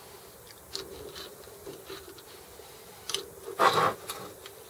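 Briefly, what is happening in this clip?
Steel parts of a Sturmey-Archer S5C internal gear hub and metal hand tools clinking and clattering as the hub is taken apart with a rod and pliers.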